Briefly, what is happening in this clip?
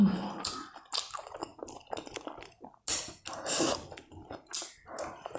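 A person chewing a mouthful of rice and pickle close to the microphone: irregular wet smacks, crunches and mouth clicks.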